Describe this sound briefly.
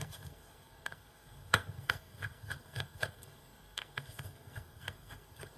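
Irregular small clicks and scratches of a precision screwdriver working tiny screws out of a smartphone's midframe, with a few sharper clicks from handling the phone.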